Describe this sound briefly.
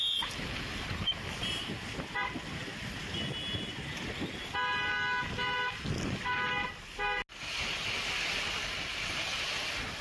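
Vehicle horns honking in city traffic over the steady road and engine noise of a moving pickup truck.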